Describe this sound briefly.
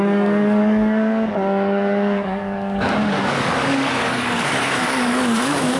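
Rally car engines at full throttle. The first car's engine climbs through the revs.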